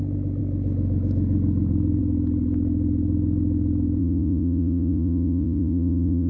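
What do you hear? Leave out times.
A grinder cutting through exhaust metal.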